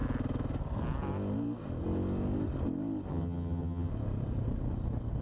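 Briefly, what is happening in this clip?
Onboard sound of a KTM enduro dirt bike's engine running under way.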